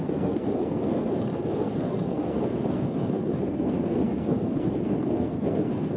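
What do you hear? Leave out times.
Small waves breaking and washing up a sandy beach, with wind buffeting the microphone.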